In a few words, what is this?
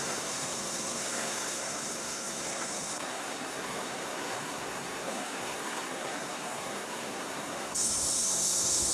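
river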